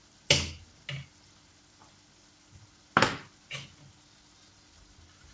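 Kitchenware being handled: two loud sharp knocks and a few lighter ones as a ceramic bowl is set down on the glass-ceramic hob and the wooden spoon and frying pan are moved.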